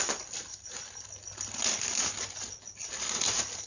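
Clear plastic polybag crinkling and rustling as hands press and turn the folded T-shirt inside it, in three brief flurries about a second and a half apart.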